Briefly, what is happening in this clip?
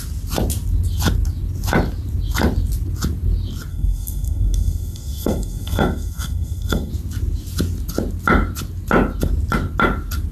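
Chef's knife chopping a peeled tomato on a wooden cutting board.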